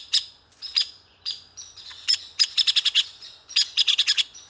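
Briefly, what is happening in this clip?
Hairy woodpecker calling.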